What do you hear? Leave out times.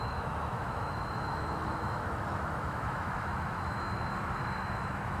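Radio-controlled model Extra aerobatic airplane in flight.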